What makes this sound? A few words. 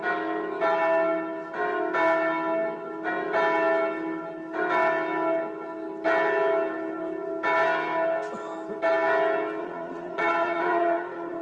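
church bell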